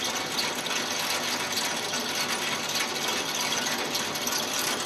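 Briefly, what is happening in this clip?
A square-bale feed-out machine running, its conveyor and spinning rotor tearing apart hay bales and flinging the hay out: a dense, continuous mechanical noise.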